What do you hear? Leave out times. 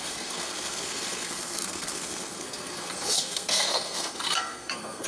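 A steady hiss.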